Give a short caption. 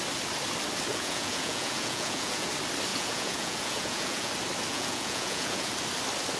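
Muddy rainwater rushing steadily down a small eroded cascade, splashing over rocks and tree roots: runoff from heavy rain.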